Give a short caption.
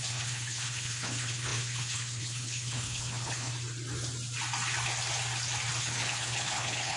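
Tap water running into a laundry sink and splashing over a plastic part rinsed under the stream.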